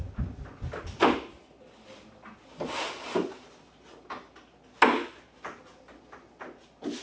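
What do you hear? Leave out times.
Drop-and-lock laminate planks being handled and fitted over plastic dimpled underlayment: planks sliding and rubbing, with scattered knocks and clicks as the boards are set down and their joints pressed into place.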